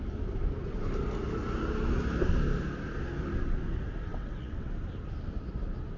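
Street traffic: a road vehicle passing by, its sound swelling to a peak about two seconds in and then fading, over a steady low rumble.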